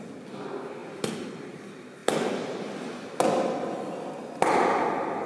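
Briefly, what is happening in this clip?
Wooden geta clogs clacking on a stone floor in slow steps.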